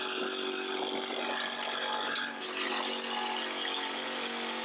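Garden tractor's engine and its hydraulically powered front mower attachment running steadily while cutting through brush, the sound briefly dropping about halfway through.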